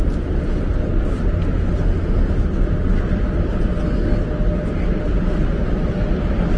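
Steady low rumble of outdoor urban ambience beside railway tracks, with a faint steady hum and no distinct events.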